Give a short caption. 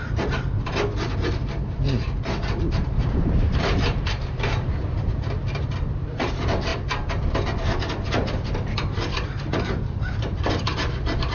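Metal scraper blade scraping old foil tape and soot off a metal stove chimney pipe in short, repeated strokes, over a steady low rumble.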